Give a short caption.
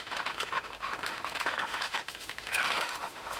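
Crinkling, crackling and tearing from a splint and its wrapping being handled close to the microphone. Separate sharp crackles come first.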